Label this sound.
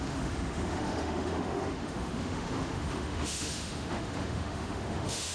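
tram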